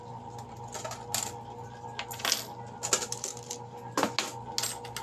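Coins clinking and clattering as they are handled on a counter: irregular sharp clinks, loudest a little past the middle, over a steady electrical hum.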